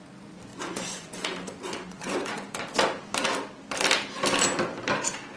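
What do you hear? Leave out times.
Paper pattern sheets and a metal ruler being handled on a table.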